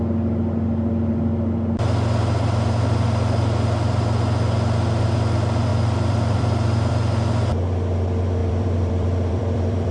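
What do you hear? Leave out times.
Large Kohler diesel generator running steadily under a load bank load of several hundred kilowatts, a constant deep hum.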